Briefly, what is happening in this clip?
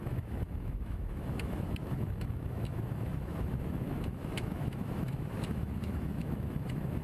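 Wind buffeting the microphone of an action camera on a skier going downhill: a loud, steady low rumble, with skis scraping over the snow and scattered light clicks.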